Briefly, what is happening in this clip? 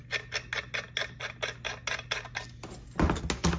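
Threaded metal UHF (PL-259) coax connectors being unscrewed and pulled off an SWR meter and a radio: a run of quick metallic clicks and rattles.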